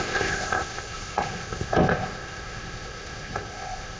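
Shredded beef frying in a nonstick skillet with a steady sizzle while the remaining liquid is cooked off, and a wooden spatula scraping and knocking against the pan several times, loudest about two seconds in.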